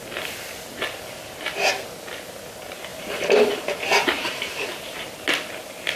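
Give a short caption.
Close-up chewing of crispy fried chicken drumstick, with irregular crunches of the fried coating.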